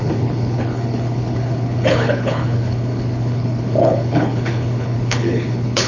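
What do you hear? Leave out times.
A steady low hum, broken by a handful of short, scattered clicks and knocks.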